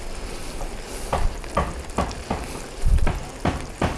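Metal spoon poking small hollows into steaming plov rice in a kazan, a steady sizzle from the pot under a series of soft knocks and scrapes of the spoon.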